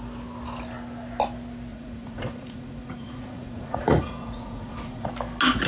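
Handling noise of a drinking mug and plastic water bottle over a steady low hum: one sharp knock about three and a half seconds in, then a quick run of small clicks and knocks near the end.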